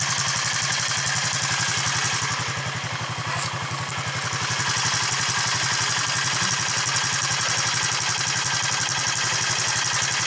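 Four-wheeler (ATV) engine idling steadily, an even rapid pulsing beat.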